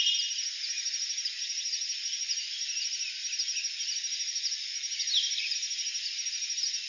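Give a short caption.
Insects trilling in a steady high-pitched drone.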